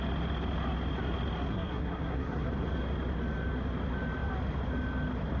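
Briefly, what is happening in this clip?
Heavy diesel equipment running with a steady low rumble.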